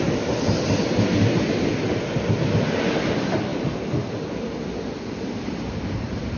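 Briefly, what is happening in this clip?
EN57KM electric multiple unit passing close alongside the platform, its wheels clacking over the rail joints.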